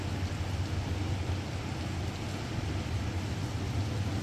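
Heavy rain falling steadily as an even hiss, with a steady low rumble underneath.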